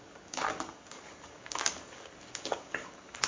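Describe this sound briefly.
Hands kneading, stretching and pressing a glossy red slime on a tabletop.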